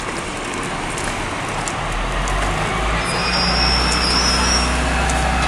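Rail turntable turning with a diesel track-inspection railcar on it: a steady low mechanical hum and running noise, with a thin high squeal for a second or two about halfway through.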